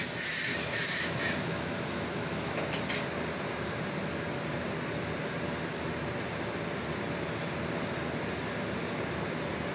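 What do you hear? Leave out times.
Steady workshop hum.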